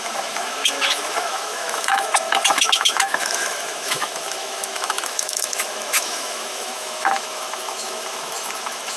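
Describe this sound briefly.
Metal parts of a 1930s Goodell-Pratt hand drill clicking and clinking as they are fitted back together by hand: scattered sharp clicks.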